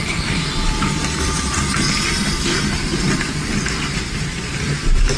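Battery-powered wooden toy train running on wooden track: a steady mechanical whir with scattered small clicks. A loud low thump about five seconds in.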